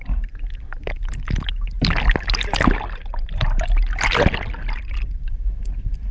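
Underwater audio from a submerged action camera's housing: a constant low rumble of moving water, with scattered clicks and knocks and two bursts of rushing, bubbling water, the first about one and a half seconds in and the second about four seconds in.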